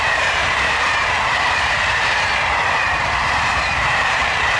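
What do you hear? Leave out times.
Passenger train of SNCF Corail coaches rolling past at speed: a steady rush of wheels on rail with a faint high whine that slides slowly down in pitch.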